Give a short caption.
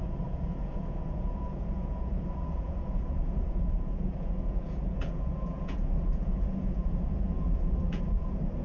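Cabin sound of an Irizar i8 coach on a Scania chassis under way: the steady low drone of the diesel engine and road noise, heard from the driver's seat.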